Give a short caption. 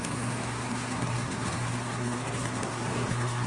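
Water from a pump's discharge hose pouring and splashing into a plastic bucket over a steady low hum.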